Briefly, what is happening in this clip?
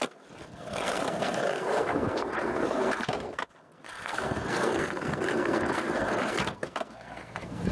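Skateboard wheels rolling over asphalt and concrete, with several sharp clacks of the board popping and landing, in separate takes that start and stop abruptly.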